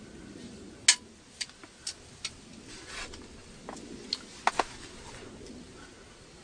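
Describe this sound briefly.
Scattered sharp clicks and knocks.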